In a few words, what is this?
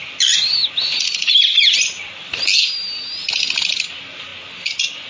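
lovebird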